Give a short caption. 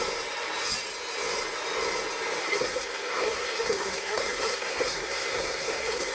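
Evolution S355MCS 14-inch metal-cutting chop saw with a carbide-tipped mild-steel blade cutting through a steel railroad rail.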